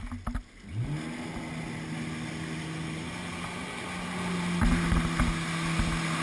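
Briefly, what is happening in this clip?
Jet ski engine under loud, irregular rumbling and buffeting on the microphone while moving slowly.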